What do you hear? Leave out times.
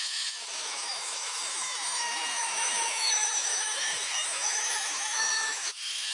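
Angle grinder with a thin cutting wheel cutting through sheet steel.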